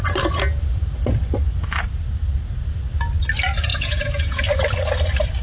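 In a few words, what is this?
water pouring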